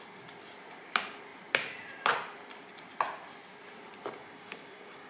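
Small garden trowel scraping through damp potting soil and knocking against a plastic seedling tray as soil is spread over sown pepper seeds. There are four short scrapes in the first few seconds, then two lighter taps.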